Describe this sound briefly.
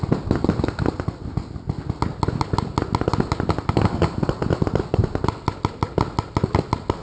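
Paintball markers firing in rapid succession.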